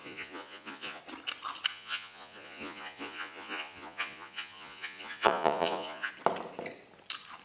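Close-miked chewing of a mouthful of rice, braised pork and raw garlic cloves: wet smacking and small crunching clicks all through, with a louder stretch of smacking about five seconds in.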